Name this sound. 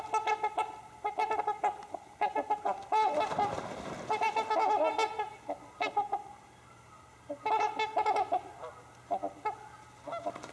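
swan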